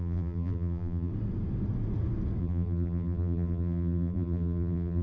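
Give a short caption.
Cabin noise of a Boeing 777-300ER landing, heard by the window.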